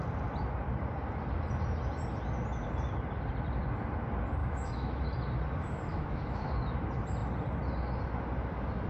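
Steady outdoor background rumble, with small birds chirping in short, high calls scattered throughout.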